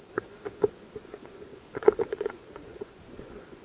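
Footsteps crunching on stony ground with gear rattling: a run of irregular short clicks and crunches, bunched about two seconds in and ending with a sharper knock.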